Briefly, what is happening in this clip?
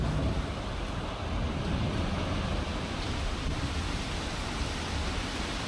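Gale-force storm wind rushing and buffeting the microphone, a loud steady roar of noise with a heavy low rumble.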